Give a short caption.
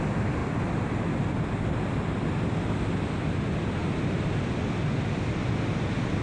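Water pouring through a dam's open spillway gates into turbulent white water below: a loud, steady, unbroken rush.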